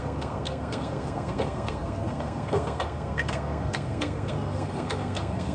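Metal ladle clacking and scraping against a steel wok while minced pork is stir-fried over a high gas flame, in sharp irregular strikes about twice a second over a steady hiss.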